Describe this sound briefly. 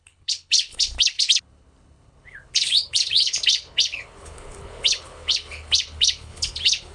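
Bar-winged prinia (ciblek) singing vigorously: rapid trains of high, sharp chirps in repeated bursts with short gaps.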